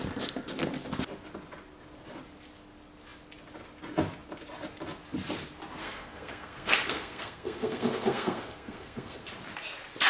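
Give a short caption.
Hand rubbing and light sanding on a primed body panel.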